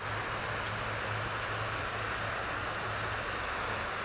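Steady hiss of a pond's spray fountain with a low, even hum beneath it. The sound cuts out for a moment at the very start.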